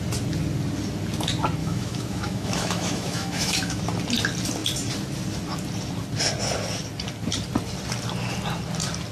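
A girl biting into and chewing a mini kebab wrap with spicy meat filling: quiet wet mouth sounds with scattered small clicks.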